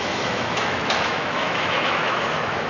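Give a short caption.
Truck assembly plant floor din: a steady wash of machinery and conveyor noise.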